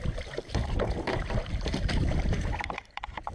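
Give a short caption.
Water splashing and sloshing beside a kayak as a hooked spurdog is hauled to the surface and grabbed by hand, with scattered knocks and clicks of handling.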